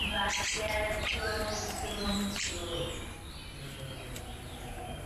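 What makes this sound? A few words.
myna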